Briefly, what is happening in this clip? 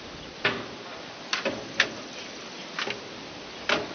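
Sharp, irregular knocks and clunks of a ribbed steel siding panel and a level knocking against the wood framing as the panel is set and plumbed.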